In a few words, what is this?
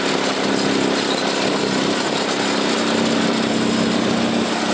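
motorcycle engine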